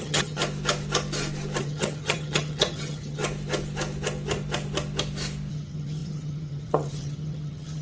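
Chef's knife slicing scallions on a wooden cutting board: quick, even chops about four a second that stop about five seconds in, followed by a single knock near the end.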